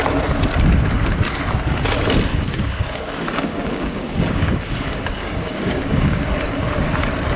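Wind rushing over the microphone and the low rumble of a mountain bike rolling over a dirt trail, with scattered sharp clicks.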